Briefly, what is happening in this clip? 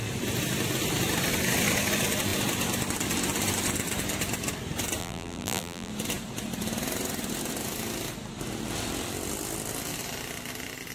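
Motor vehicle engines running steadily.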